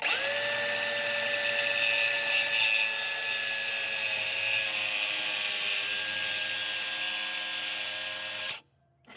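DeWalt circular saw cutting into a wooden newel post. It starts with a quick spin-up, runs with a steady whine for about eight and a half seconds, then cuts off abruptly near the end.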